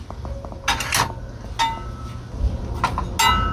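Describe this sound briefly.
Clicks and metallic clinks of garden tools being handled on a metal wall rail, a few of them ringing briefly.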